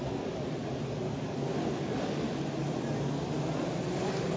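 A pack of winged micro sprint cars running together on an indoor dirt track, their engines a steady, loud drone inside the enclosed arena, growing a little louder near the end.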